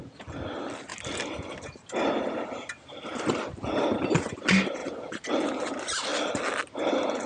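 A person breathing hard in rough bursts, about one breath a second, with one sharp knock a little past the middle of the clip.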